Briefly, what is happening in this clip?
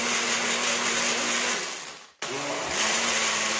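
Countertop blender grinding soaked rice with coconut milk into batter. The motor runs in three pulses.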